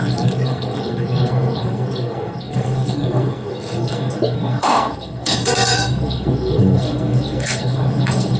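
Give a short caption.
A knife striking a whole coconut shell to crack it open: scattered sharp knocks.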